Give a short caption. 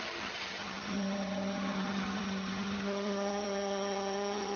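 CNC router spindle machining a sheet panel.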